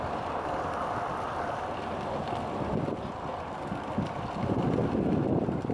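Kanto Railway Joso Line diesel railcar running steadily as it pulls away on its departure. From about four and a half seconds in, wind gusts buffet the microphone and grow louder than the train.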